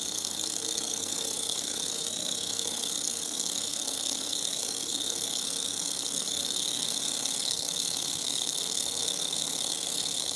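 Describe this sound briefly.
Small hot-air Stirling engine running steadily.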